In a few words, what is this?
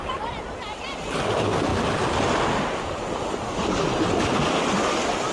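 ocean waves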